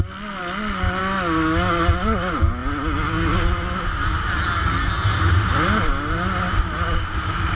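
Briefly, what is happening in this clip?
2009 Yamaha YZ125's two-stroke single-cylinder engine ridden hard, its revs climbing and dropping again and again, with a heavy wind rumble on the microphone.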